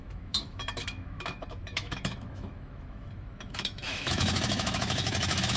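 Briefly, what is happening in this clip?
Scattered clicks and knocks of parts being handled.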